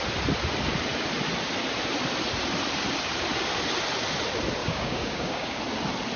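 Steady wash of ocean surf breaking along the beach.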